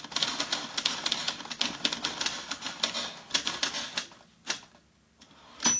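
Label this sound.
typewriter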